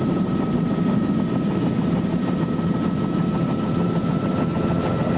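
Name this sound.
aircraft engine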